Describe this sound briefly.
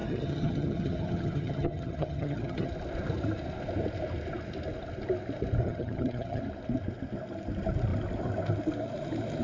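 Underwater sound of a scuba diver's exhaled air bubbles gurgling up from the regulator, over a rough underwater hiss with scattered sharp clicks.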